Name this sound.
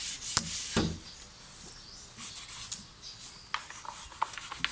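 cloth wiping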